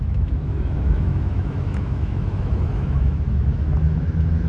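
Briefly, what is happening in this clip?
Steady low background rumble.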